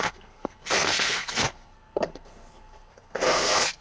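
Sheets of paper and cardstock handled and pulled apart by hand: four short bursts of paper noise, the longest about a second in and another near the end.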